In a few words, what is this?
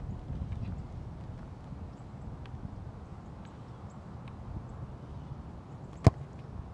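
soccer ball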